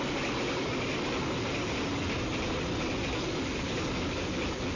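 Container freight train's flat wagons rolling past at close range: a loud, steady rush of steel wheels on the rails.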